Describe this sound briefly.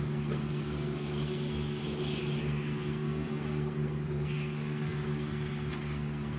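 Bass boat's bow-mounted electric trolling motor humming steadily with a low tone.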